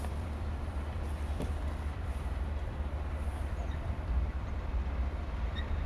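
A distant JS-class (Jianshe) steam locomotive and its train approaching, heard as a low steady rumble, mixed with wind buffeting the microphone.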